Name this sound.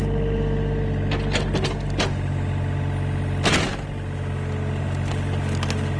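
excavator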